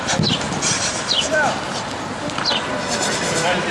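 Football players' voices and quick footfalls on a grass training pitch during agility drills, with one sharp thump about half a second in and a few short, high calls.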